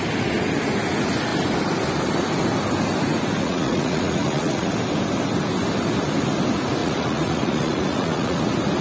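Steady rush of water pouring through the open sluice gates of a river barrage and churning downstream, an even continuous noise.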